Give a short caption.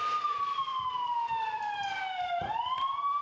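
Siren wailing in a slow cycle.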